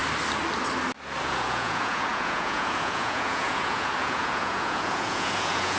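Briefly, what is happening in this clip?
Steady road-traffic noise.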